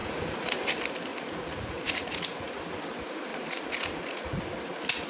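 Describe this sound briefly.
A 3x3x3 Rubik's cube being speedsolved: plastic layers clicking as they are turned in quick runs of turns, with short pauses between runs. A faint steady hum lies under it.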